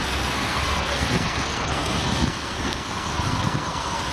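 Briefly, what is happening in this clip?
Steady road traffic on a wet multi-lane boulevard: cars and city buses passing, their tyres hissing on the wet pavement.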